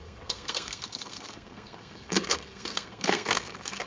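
Metal tongs clinking against a steel wok and blue crab shells clattering together as the cooked crabs are tossed. There is a short run of clinks about half a second in, then a louder, busier run from about two seconds in.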